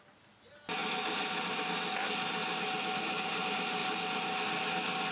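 Small bench drilling machine, an Emco Unimat SL set up as a drill, running its motor with a steady whine while a fine bit drills a small brass part. The motor starts abruptly about half a second in and runs until the very end, with a single short tick partway through.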